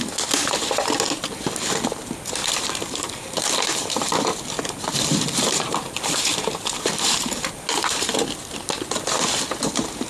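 Hands tossing chunks of raw vegetables coated in oil and paprika in a disposable aluminium foil baking pan: irregular crinkling of the thin foil, with the knocks and squelches of the pieces against each other.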